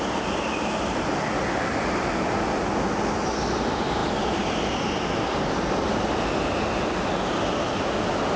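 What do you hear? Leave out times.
Go-karts running laps on an indoor track: a steady, loud din of kart motors, with several rising and falling whines as karts pass.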